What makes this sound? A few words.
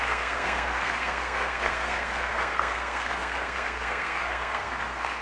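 audience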